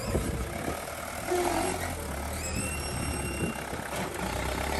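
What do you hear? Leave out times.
LiuGong backhoe loader's diesel engine running under load while the machine levels gravel with its front bucket. The engine note shifts several times as the throttle and load change.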